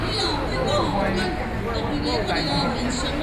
Gangshan Rd., Taipei City - soundwalk
walking on the Road, Traffic Sound, Fireworks and firecrackers
Please turn up the volume
Binaural recordings, Zoom H4n+ Soundman OKM II
Taipei City, Taiwan, 21 February 2014, 20:37